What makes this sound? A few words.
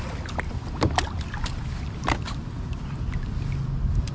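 fishing reel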